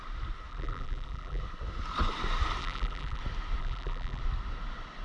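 Small waves washing through shallow surf, with wind buffeting the microphone; a louder rush of water about two seconds in.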